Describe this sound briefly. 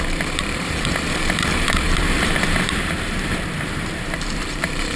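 Dirt bike engine running while riding a rough dirt track, over a haze of wind and road noise.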